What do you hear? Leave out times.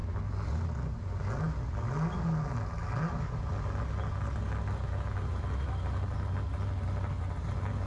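A race car's engine running at low speed, heard close up from its hood.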